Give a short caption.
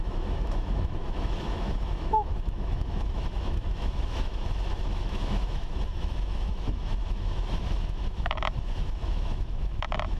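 Steady car cabin noise while driving in heavy rain: a low road-and-engine rumble under an even wash of rain on the windscreen and wet tyres.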